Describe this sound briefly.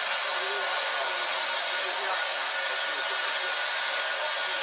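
Steady, loud hiss of steam from a standing 0-6-0T steam tank engine, No. 47406, held at a platform.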